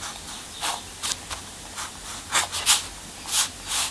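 Fine-tipped pen scratching on paper in about six short, separate strokes while drawing sketch lines; faint.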